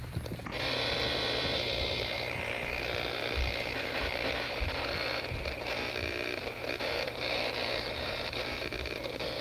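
Steady hiss and hum from an external speaker driven by an iPhone 4s, cutting in about a second in and holding even: the distorted feedback noise from a faulty audio IC chip on the phone's logic board.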